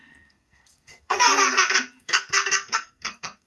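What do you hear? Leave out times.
Baby laughing hard in several bursts.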